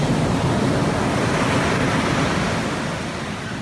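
Ocean surf breaking and washing up a sandy beach: a steady rush of waves that eases slightly near the end.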